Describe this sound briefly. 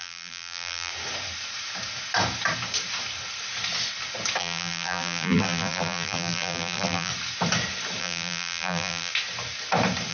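A wooden spoon knocking and scraping in a metal cooking pot as stiff ugali is stirred and scooped out, in irregular sharp knocks.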